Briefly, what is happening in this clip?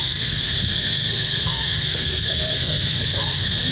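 Steady high-pitched drone of insects in the trees.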